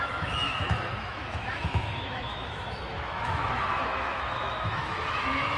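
A volleyball bouncing a few times on a hardwood gym floor, dull thumps about a second apart near the start and again at the end, under the chatter of players and spectators echoing in the hall.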